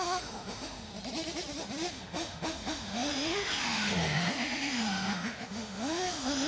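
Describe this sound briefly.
Small nitro engines of RC monster trucks revving, the pitch rising and falling over and over, with more than one engine running at once.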